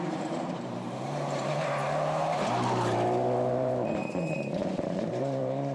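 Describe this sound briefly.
Subaru Impreza WRX STI rally car's turbocharged flat-four engine driven hard along a gravel stage, its note climbing and dropping repeatedly with gear changes and lift-offs.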